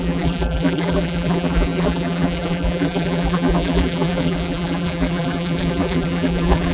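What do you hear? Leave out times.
Motorcycle riding along a road, heard from the rider's seat: the engine running steadily under a constant rush of wind and tyre noise.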